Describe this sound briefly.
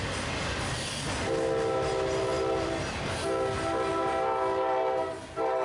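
A locomotive air horn sounds four multi-note blasts, two of them long and the last short, over the rumble of passing trains. After the horn, a passenger train rolls past.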